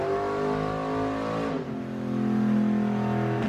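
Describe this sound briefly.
Chevrolet Silverado pickup's engine making a pull on a chassis dyno.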